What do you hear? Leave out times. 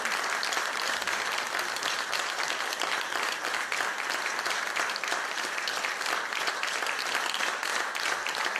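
Audience applauding.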